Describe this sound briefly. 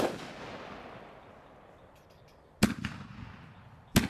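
Aerial firework shells from a three-inch rack bursting in the sky.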